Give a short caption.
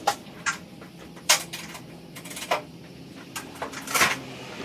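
Steel bolts, washers and nuts clicking and knocking against a steel plate as aerator hitch hardware is fitted.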